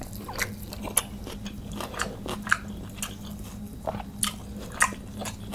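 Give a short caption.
Close-miked eating sounds of a person eating soaked rice by hand: steady chewing with many small wet clicks and smacks.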